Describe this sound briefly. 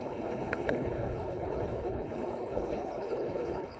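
Bicycle rolling along a path: steady tyre and wind rumble on the microphone.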